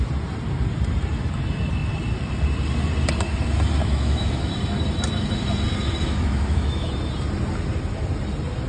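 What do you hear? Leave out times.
Street traffic: a steady rumble of passing motorbikes and other vehicles.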